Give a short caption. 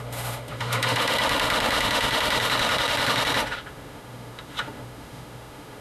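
Omega 307 sewing machine running under the foot controller, stitching through two layers of leather in a rapid, even run of needle strokes.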